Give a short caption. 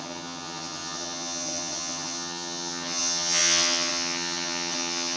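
CNC router's high-speed spindle running with a steady whine over a hiss of cutting while routing a wood door panel.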